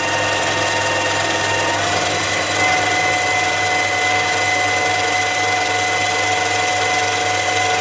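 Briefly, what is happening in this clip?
A 7x14 mini lathe running, its chuck spinning a steel bar.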